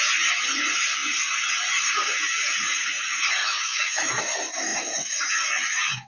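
Suction catheter aspirating a newborn's mouth and airway: a steady loud hiss of suction that cuts off suddenly near the end.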